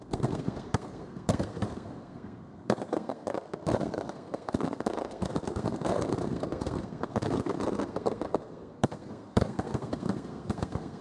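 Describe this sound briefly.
Professional aerial fireworks display at full pace.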